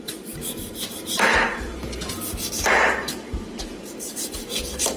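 Kitchen knife cutting through limes onto a cutting board: two sharp chops about a second and a half apart, then a light tap near the end.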